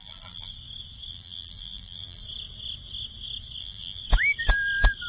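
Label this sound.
rooster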